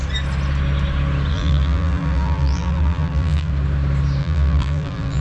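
Engine running at a steady low speed, a constant low hum, with a few short bird chirps above it and a sharp snap near the end.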